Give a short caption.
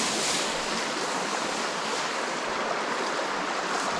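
Steady rushing of a shallow stream running over stones, with a few brief swishes of tussock grass brushing past.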